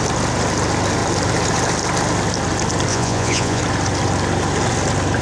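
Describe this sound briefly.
Small motorcycle engine running at a steady speed while riding through floodwater, with water swishing and splashing around the wheels.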